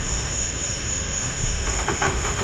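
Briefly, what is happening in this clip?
Crickets chirping at night in a steady, high-pitched chorus with a fast even pulse, continuing without a break.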